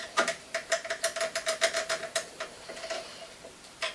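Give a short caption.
Long screwdriver turning a screw into the Ascaso grinder's stainless housing, giving light metallic ticks.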